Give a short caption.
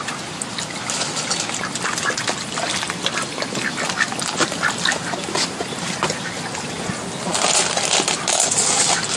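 White domestic ducks quacking now and then on the water, with scattered splashes and small clicks of water.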